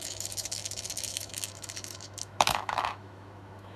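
A handful of small plastic six-sided dice rattling in a cupped hand for about two and a half seconds, then thrown and clattering briefly onto the gaming board.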